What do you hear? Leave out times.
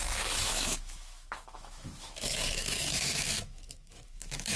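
Small Velcro (hook-and-loop) strips peeled off a board one after another: about a dozen short, crisp ripping sounds with brief pauses between.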